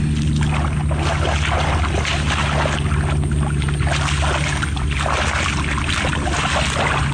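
Hands splashing and squelching through shallow muddy water as someone gropes along the bottom for fish, with irregular small splashes and a few sharper slaps.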